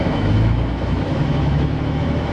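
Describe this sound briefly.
Articulated city bus's diesel engine and drivetrain heard from inside the passenger cabin while the bus is under way: a loud, steady hum with road noise.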